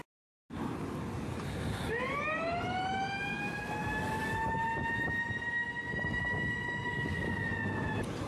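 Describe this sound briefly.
Fire truck sirens.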